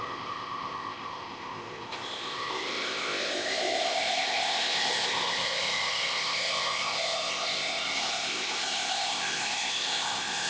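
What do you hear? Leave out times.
2016 Victory Empulse TT electric motorcycle whining on a Dynojet chassis dyno, pitch falling as it coasts down.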